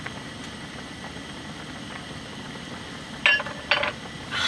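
Two sharp clinks of a utensil against tableware about three and a half and four seconds in, then a brief hissing noise near the end, over a steady low hum.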